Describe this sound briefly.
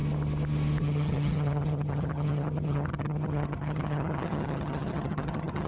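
Yamaha MT-09 Tracer motorcycle riding along, its three-cylinder engine running under heavy wind rush on the microphone.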